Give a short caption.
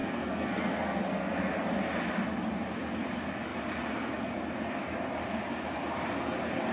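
Boeing Jetfoil 929 hydrofoil ferry running foilborne: its twin gas turbines make a steady, jet-like whine over the rushing of its waterjets and spray. The noise swells and eases slightly as the craft passes.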